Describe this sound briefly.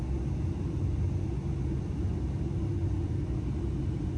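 Steady low rumble of a Boeing 777-300ER's GE90 engines and airframe heard from inside the cabin.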